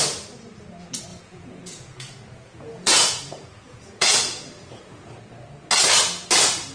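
Air pistol shots in a range hall: five sharp cracks at uneven intervals, the last two about half a second apart, each with a short echo, plus one fainter crack from a shooter farther away. Several shooters fire a single scored shot each, at their own pace.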